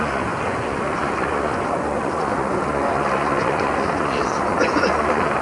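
Steady noise of the Beriev A-40 Albatros amphibian's jet engines as it runs along the water, with faint voices of onlookers.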